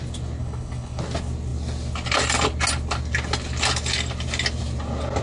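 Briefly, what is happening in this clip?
Microwave oven running with a steady low hum while it heats butter, with scattered sharp clicks and knocks.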